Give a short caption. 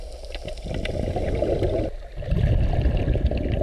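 Scuba diver breathing through a regulator underwater.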